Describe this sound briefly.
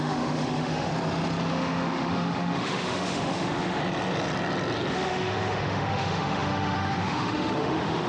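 Cruiser-class race car engine running at speed around the oval track, a steady drone whose pitch dips slightly and climbs again as it laps.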